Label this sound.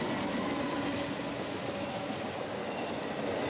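freight train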